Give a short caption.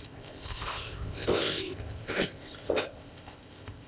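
A woven plastic sack rustling and loose cabbage leaves being handled.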